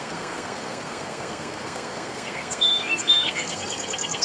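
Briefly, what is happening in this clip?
Birds chirping, with short scattered calls and a couple of rapid trills, over a steady hiss.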